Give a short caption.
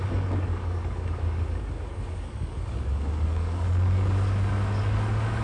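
Crawler bulldozer's diesel engine running under load as it pushes dirt, with a dump truck's engine running alongside.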